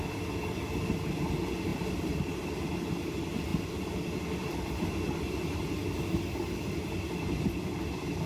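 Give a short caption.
Passenger train running on the rails: a steady, loud rumble of wheels and carriage.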